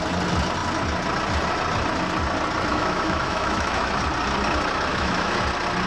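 Lorry engine running steadily at low speed as the float lorry drives slowly past close by.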